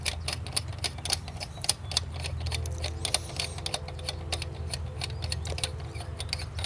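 Irregular light clicking and ticking as the threaded aluminium bowl of an oil catch can is unscrewed by hand to be taken off.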